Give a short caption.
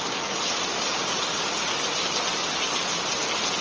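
Heavy rain falling, a steady, even hiss with no let-up.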